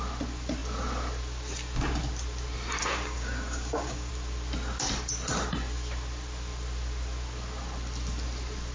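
Scattered computer keyboard keystrokes and clicks, a handful of short, sharp taps between about one and a half and five and a half seconds in, over a faint steady low hum.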